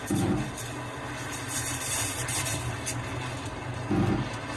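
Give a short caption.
Espresso machine steam wand hissing in a stainless steel pitcher of milk, with irregular crackling and sputtering as the milk is heated and frothed for a cappuccino.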